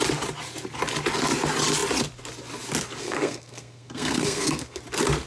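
Packing tape on a cardboard shipping box being slit and torn off, with scraping and tearing strokes, then the cardboard flaps pulled open with two louder thumps near the end.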